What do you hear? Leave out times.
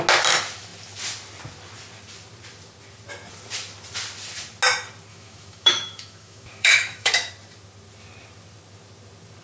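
Tableware handled on a wooden table: sharp knocks and clinks of glass and crockery.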